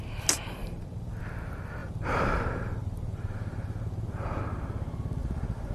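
Royal Enfield Himalayan 411's single-cylinder engine idling low and evenly, with a rider's heavy breaths close to the microphone, the loudest about two seconds in, and a short click about half a second in.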